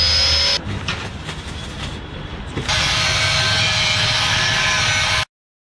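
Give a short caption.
Handheld electric angle grinder cutting metal, a hard hiss over a whining motor whose pitch sags and recovers as the disc bites and eases. It runs in several passes.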